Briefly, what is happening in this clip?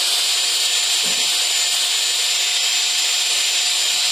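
Makita cordless drill spinning a wire brush against the wire bars of a dish rack, scrubbing dirt off the metal: a steady high motor whine with harsh scraping.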